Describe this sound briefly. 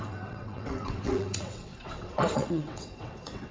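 Metal forks and spoons clinking and scraping against glass plates and a glass bowl of noodles during eating, with a few sharp clinks.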